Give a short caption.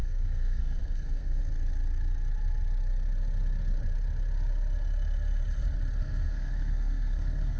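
80cc racing kart engine running hard, its pitch wavering up and down, over a heavy low rumble.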